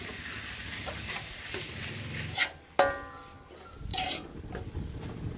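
Chicken gizzards frying in butter and tomato paste in an aluminium wok, sizzling as they are stirred with a metal spoon. About two and a half seconds in, the spoon strikes the wok with a brief metallic ring, and a second short scrape follows a second later.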